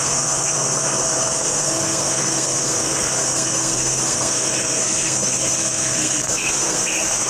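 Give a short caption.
Chorus of forest insects: a steady, high-pitched drone that holds unchanged throughout.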